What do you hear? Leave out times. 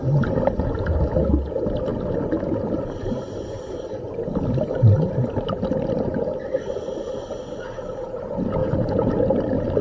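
Scuba divers breathing through regulators, heard underwater.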